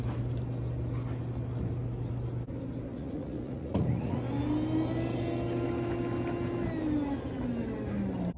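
Self-serve convenience-store coffee dispensers pouring into a paper cup. A steady low hum with the rush of the pour comes first. About three and a half seconds in there is a click, and a machine whine rises in pitch, holds steady, then winds down near the end.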